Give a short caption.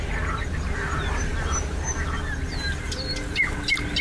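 Nightingale singing among other birds: rapid repeated notes, clicks and whistled phrases.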